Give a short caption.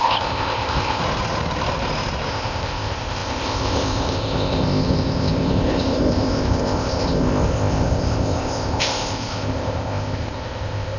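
Fire trucks' diesel engines running as the apparatus pull past, with short hisses of air brakes a few times.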